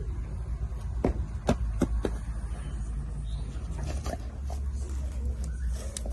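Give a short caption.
Black Labradors jostling over a rubber toy at close range.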